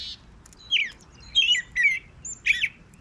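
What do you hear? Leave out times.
Small songbirds chirping.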